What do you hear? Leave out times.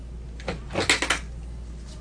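Hard chunks of troche base clicking and clattering against plastic as they are picked out of a tub by hand and dropped into a plastic weigh boat.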